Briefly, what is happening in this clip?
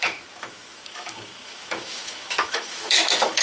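Hand tools working on bare metal: a wrench clinking and scraping against steel.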